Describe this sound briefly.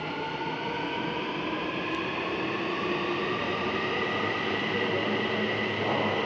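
Incheon Subway Line 1 1000-series electric train pulling away from the platform. Its traction motors and inverter give several whines that rise steadily in pitch as it accelerates, over a continuous rolling rumble.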